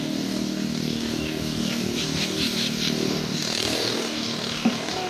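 An engine running steadily with a low hum, with a sharp knock about four and a half seconds in.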